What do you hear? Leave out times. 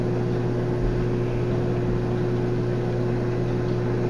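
Aquarium pump running with a steady electrical hum: a low drone and a higher steady tone over a faint hiss, unchanging throughout.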